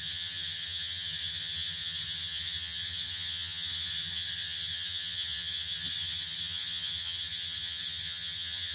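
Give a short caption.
Steady, shrill chorus of insects buzzing on and on with a fast even pulse.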